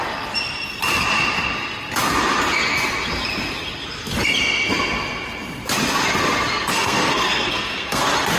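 Badminton rackets striking a shuttlecock in a fast doubles rally: about seven sharp smacks at irregular intervals of roughly a second, each one ringing on in the large metal-walled hall.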